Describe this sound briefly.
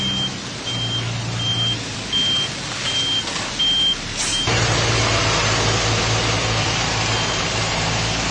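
A heavy vehicle's engine running.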